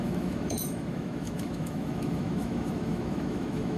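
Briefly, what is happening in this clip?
Steady low room hum.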